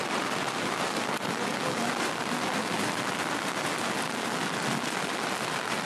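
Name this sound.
rain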